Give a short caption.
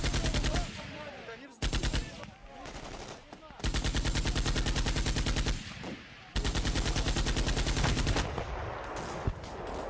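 Automatic gunfire at night.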